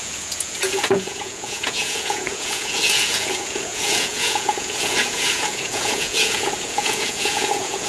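A hand mixing chopped carrot, onion, green papaya and chili with vinegar in a black clay pot, a steady run of small rustles and clicks. There is a single sharp knock about a second in, likely the plastic vinegar bottle being set down on the wooden bench.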